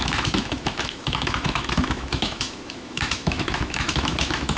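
Typing on a computer keyboard: an uneven run of quick keystrokes, several a second.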